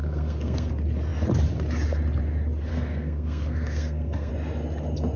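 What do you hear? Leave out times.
Handling noise of a large tundra tire being worked onto its axle by hand: a few dull knocks and bumps.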